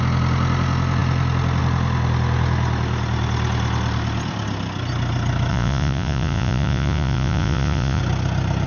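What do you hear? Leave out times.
Tractor engine running steadily with a low, even drone.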